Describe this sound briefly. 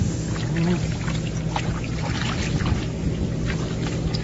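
Shallow muddy water splashing and sloshing as fish thrash in it and hands grab at them.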